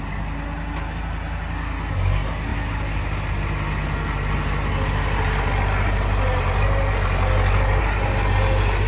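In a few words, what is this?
bulldozer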